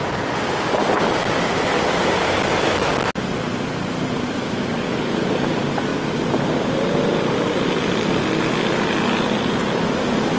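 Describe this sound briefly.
Riding noise from a moving Honda Click 125i scooter in city traffic: a steady rush of wind, road and engine sound.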